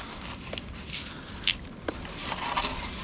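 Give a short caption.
Scattered knocks and clicks of a fish-measuring board, landing net and a landed lingcod being handled on a plastic fishing kayak's deck.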